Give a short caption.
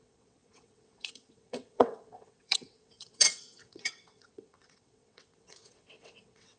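Tableware sounds.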